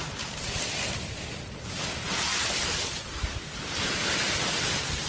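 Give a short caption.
Dry fallen leaves rustling and crunching as a lion rolls on its back in a pile of them, in rising and falling swells.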